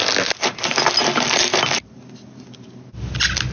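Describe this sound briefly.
Hands pressing, squishing and stretching slime: crisp crackling and popping of the slime and its trapped air.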